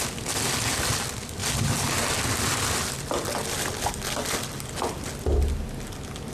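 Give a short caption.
Clear plastic shrink film crinkling and rustling softly as it is handled and pressed under a hand-held shrink-wrap sealer bar, with a few light clicks and one short low thump.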